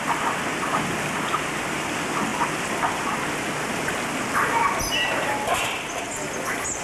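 Water pouring steadily from a spout into a bath, a constant splashing hiss, with a few faint short sounds over it around the middle.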